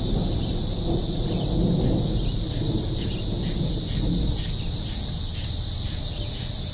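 Steady, high-pitched chorus of insects droning without a break, over a low rumble of wind on the microphone.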